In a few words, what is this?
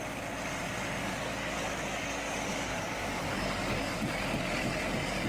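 tractor engine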